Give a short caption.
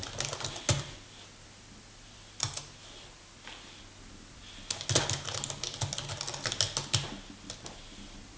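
Typing on a computer keyboard.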